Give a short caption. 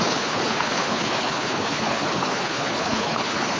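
Baltic Sea surf breaking on the beach, with wind buffeting the microphone.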